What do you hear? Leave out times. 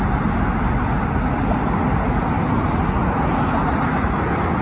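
Steady road traffic on a wide multi-lane city avenue.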